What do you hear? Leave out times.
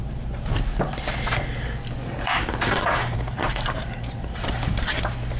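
Pages of a glossy paperback magazine being turned by hand: paper rustling.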